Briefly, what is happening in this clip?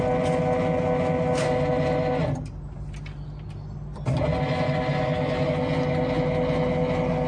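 On-load tap changer motor drive unit running as it steps a power transformer's tap changer down position by position.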